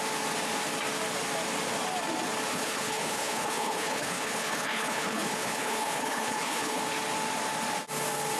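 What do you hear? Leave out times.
Industrial wide-belt sanding line for wood panels running: a steady rushing noise with a constant two-tone hum.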